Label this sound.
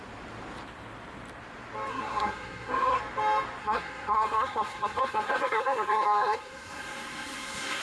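car horn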